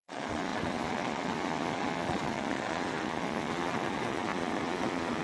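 Shallow mountain river rushing over rocks, a steady wash of water noise that begins just after the start.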